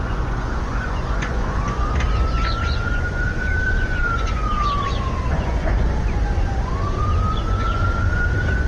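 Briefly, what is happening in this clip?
A faint siren wailing.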